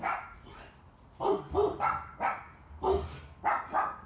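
Dog barking repeatedly: about eight short barks, several in quick pairs.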